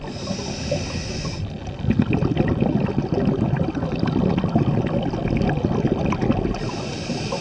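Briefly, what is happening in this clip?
Scuba diver breathing through a regulator underwater.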